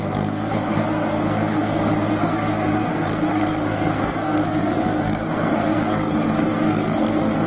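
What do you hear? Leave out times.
Mahindra 475 DI tractor's four-cylinder diesel engine running steadily as the cage-wheeled tractor pulls through deep, wet paddy mud.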